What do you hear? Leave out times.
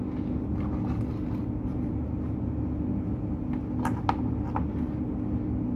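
Steady low background hum with a held tone, over which wires and a crocodile-clip test lead are handled on a bench, giving a few light clicks and rustles.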